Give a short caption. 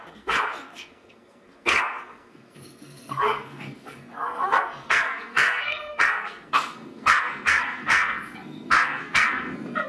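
Yorkshire terrier barking at a cat on the television.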